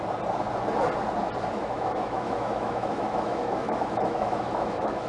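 Plastic bingo balls tumbling in a rotating clear acrylic bingo cage, a steady rattling that mixes the balls before the next draw.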